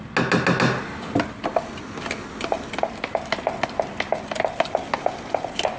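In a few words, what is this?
paint stirring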